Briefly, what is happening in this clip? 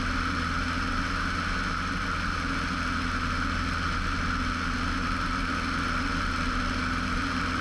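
Cessna 150's four-cylinder Continental O-200 engine and propeller running steadily during the climb-out after takeoff. Heard from a camera mounted outside in the airstream, with a steady rush of wind over it.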